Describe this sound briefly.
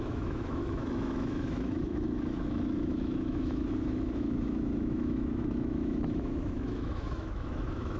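Dirt bike engine running while being ridden, its note swelling in three stretches of throttle and easing off between them, over a steady low rumble.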